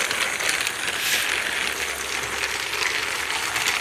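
Battery-powered TrackMaster Wing Thomas toy engine running along plastic track: a steady whirring rattle of its motor and gears with fast, fine clicking from the wheels.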